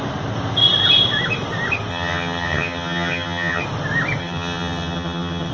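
Cockatiel calling: a short steady whistle about half a second in, then a quick run of about nine short rising chirps, roughly three a second, over a low steady hum.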